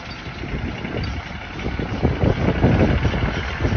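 Ford 1520 compact tractor's 23 HP Shibaura diesel engine running as the tractor drives, a rapid low pulsing that grows louder from about halfway through as the tractor turns and comes closer.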